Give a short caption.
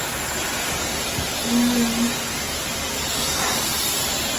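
Handheld hair dryer blowing steadily on wet hair being brushed straight with a round brush, its hiss swelling and easing as it is moved along the hair.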